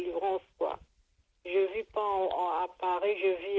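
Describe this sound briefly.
A woman speaking over a telephone line, the voice thin and cut off above the midrange, in several phrases with short pauses between them.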